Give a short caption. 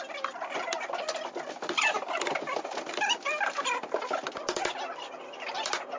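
Bench chisel paring out dovetail waste in walnut: a dense, irregular run of small cuts and scrapes.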